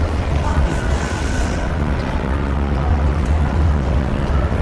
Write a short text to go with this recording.
vor der nachbarschaftsschule in der gemeindeamtsstraße. startende autos, passanten, schwatzende lehrerinnen.